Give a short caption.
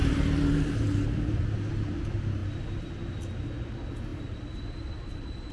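A motor vehicle passing on a city street.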